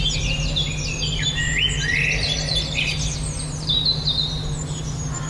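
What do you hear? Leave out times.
Many birds singing and calling at once, a dense chorus of short chirps and trills, over a faint steady low hum.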